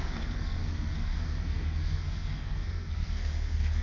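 Steady low rumble inside a car's cabin: engine and road noise as the car drives.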